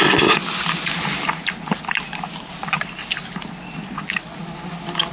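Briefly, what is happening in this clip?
Light clicks and taps of a metal utensil against an aluminium mess tin as noodles are stirred and lifted out of soup.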